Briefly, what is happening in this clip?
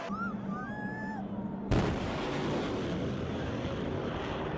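A fighter jet's rushing noise on a fast low pass.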